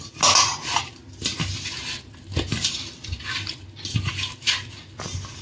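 A hand mixing cut soya chaap pieces coated in besan and spices in a stainless steel bowl: irregular soft rubbing and tapping as the pieces are tossed, the loudest about half a second in.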